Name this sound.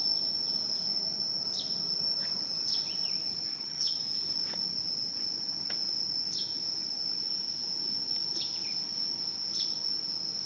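insects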